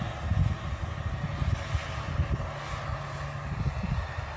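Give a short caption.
Distant John Deere 7530 tractor's diesel engine running steadily as it drives a Teagle topper cutting marsh growth. Irregular low thumps sound on the microphone throughout.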